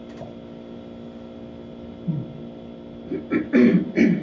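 Steady electrical mains hum of a small room. Near the end it is interrupted by a brief, indistinct burst of a person's voice.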